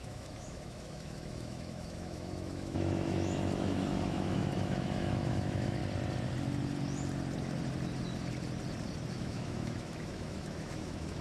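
Engine noise from the airport apron: a steady low rumble with a droning hum. It jumps louder about two and a half seconds in and eases off again in the second half.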